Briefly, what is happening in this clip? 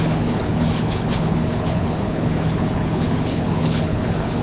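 Steady low mechanical hum made of several even tones, like engine or generator machinery.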